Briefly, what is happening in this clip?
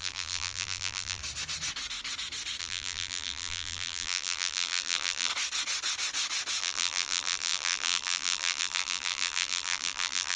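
Sandpaper rubbed by hand in fast back-and-forth strokes over the rusty steel blade of a crosscut hand saw, scouring off the rust.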